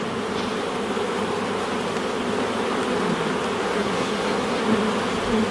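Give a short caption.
Many honey bees buzzing around an opened nuc hive: a steady, many-winged hum with a clear low pitch.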